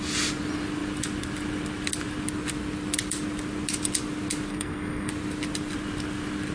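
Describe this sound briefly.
Lock pick working the pins inside a Thirard side-drilled-key euro cylinder, giving faint, scattered metallic clicks and ticks, some in quick clusters. A steady low hum runs underneath.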